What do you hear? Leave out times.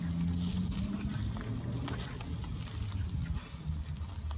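Meat grilling over charcoal: juices and fat sizzling and crackling on the hot coals, with scattered small pops.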